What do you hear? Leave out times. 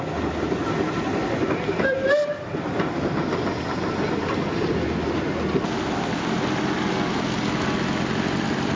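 Vintage half-track car's engine running with a steady low hum as it drives slowly past, over a general din of running machinery.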